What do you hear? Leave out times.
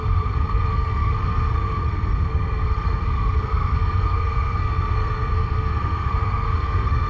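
Steady sound-design drone: a deep rumble with two held tones above it and a noise haze, unchanging throughout.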